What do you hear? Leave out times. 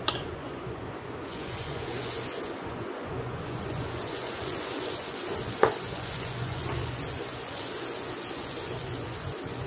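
Dosa cooking on a hot nonstick tawa.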